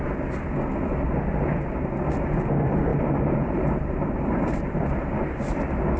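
Gas grill burners running under a tri-tip: a steady rushing flame noise with a few faint crackles. The noise swells briefly about two and a half seconds in.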